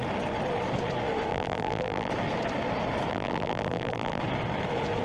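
An engine running steadily, with a whine that wavers slightly in pitch over a constant rumble.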